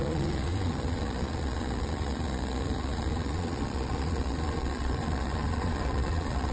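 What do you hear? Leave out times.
Pressure washer running steadily, its water jet spraying onto an aluminium truck intercooler.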